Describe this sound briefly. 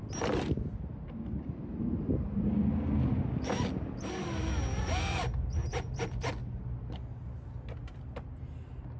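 Cordless drill-driver with a fresh battery pack.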